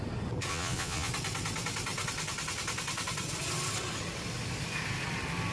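Toyota Vios four-cylinder engine being started: the starter cranks it in quick, even pulses for about three seconds before it catches and settles into a steady idle. The long crank is the hard starting that new spark plugs have not cured, while the engine now runs without the earlier misfire.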